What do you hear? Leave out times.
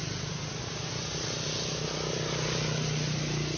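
A motor vehicle's engine running steadily nearby.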